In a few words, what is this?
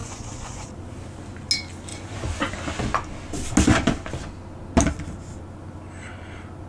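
paintbrush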